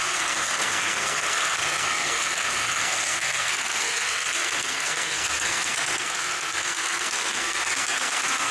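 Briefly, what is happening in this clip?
Model electric trains running on the track: a steady, high-pitched mechanical rattle of small wheels and motors, with a fine rapid ticking throughout.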